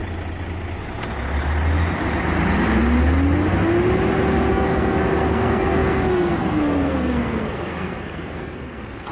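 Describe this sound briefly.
Mercedes-Benz Actros 2643 tractor unit's V6 diesel engine idling steadily.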